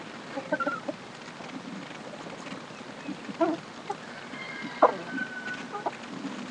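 Backyard chickens clucking softly, a few short, scattered calls from the flock.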